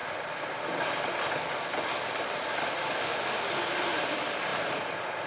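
Steady tyre and road noise of a car at expressway speed, heard from inside the cabin. It grows louder about half a second in as the car enters a short tunnel and eases off again as it comes out near the end.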